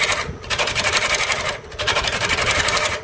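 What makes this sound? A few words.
wood scraping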